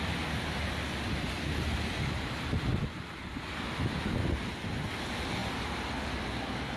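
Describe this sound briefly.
A road vehicle accelerating.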